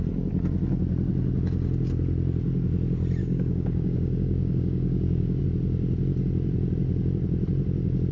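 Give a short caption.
Motorcycle engine winding down in pitch as the bike slows.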